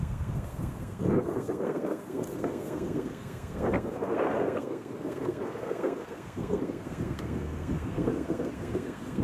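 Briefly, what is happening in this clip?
Wind buffeting the microphone of a handheld camera carried outdoors, in irregular gusts.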